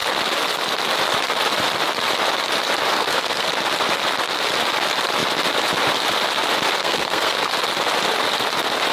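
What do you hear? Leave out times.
Rain falling steadily, a dense patter of countless drops.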